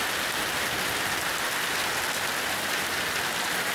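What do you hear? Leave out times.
Rain falling steadily.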